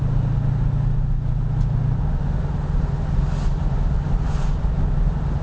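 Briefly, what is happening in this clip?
The fuel-injected Chrysler 440 cubic-inch (7.2 L) V8 of a modified 1974 Jensen Interceptor on the move, giving a deep, steady throb. The engine note steps to a new pitch a few times as the load or road speed changes.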